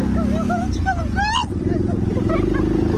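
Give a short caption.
ATV engine running as the quad drives across rough grass, its pitch rising and falling with the throttle, with wind rumble on the microphone.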